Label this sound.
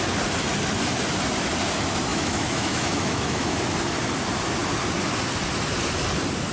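sea waves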